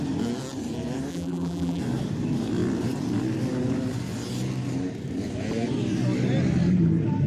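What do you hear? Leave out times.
A pack of off-road racing motorcycles running and revving hard as they ride past and away up the track, their engines overlapping in a continuous din. Voices are mixed in.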